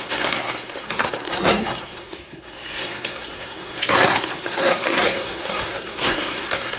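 Thin plastic shopping bags and foil snack-chip bags rustling and crinkling as they are handled and unpacked, in uneven swells, with a sharp knock just before one and a half seconds in.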